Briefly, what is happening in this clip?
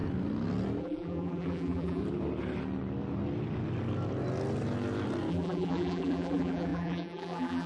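Several motorcycle engines running together and revving, their pitch repeatedly rising and falling.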